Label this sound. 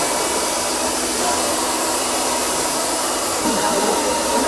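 hair dryer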